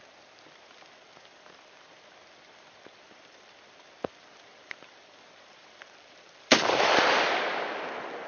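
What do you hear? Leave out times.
Steady rain falling, with scattered drops ticking.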